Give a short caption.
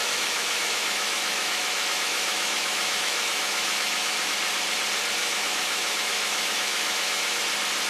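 Toyota 2GR-FE 3.5-litre V6 of a 2010 Camry idling steadily, still warming up about a minute and a half after a cold start, heard close to the engine with the hood open. It is a high-mileage engine at 152,000 miles.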